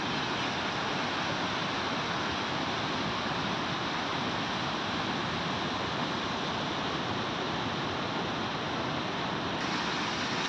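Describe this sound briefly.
Ripple Waterfalls in spate, a large volume of muddy floodwater rushing and churning over rocks in a loud, steady, unbroken roar.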